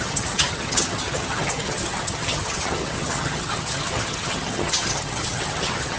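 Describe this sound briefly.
Steady rain falling, an even hiss dotted with the sharp ticks of single drops hitting a surface.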